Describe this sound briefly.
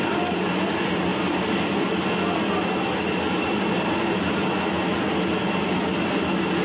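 Steady loud drone of heavy airfield machinery.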